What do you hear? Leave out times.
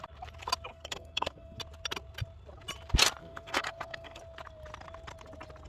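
Lug nuts and a four-way lug wrench clinking and knocking as a wheel is put back on.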